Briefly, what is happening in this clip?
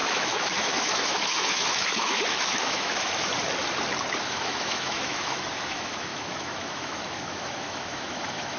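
Shallow seawater lapping and trickling among shoreline rocks: a steady wash.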